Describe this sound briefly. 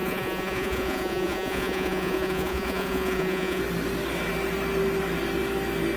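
Upright carpet cleaning machine running steadily while pushed back and forth over carpet, a constant motor whine over rushing air.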